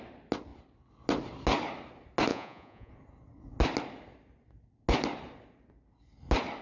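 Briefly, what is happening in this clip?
A 30-shot, 200-gram consumer firework cake firing.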